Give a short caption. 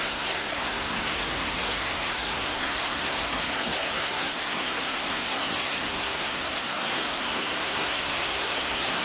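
Man-made waterfall: water pouring and splashing down a wall of stone columns in a steady, even rush.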